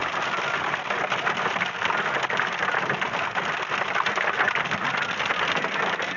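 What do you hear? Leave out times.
Heavy hail falling on a car's roof and windshield, heard from inside the car: a steady, dense clatter of countless small impacts.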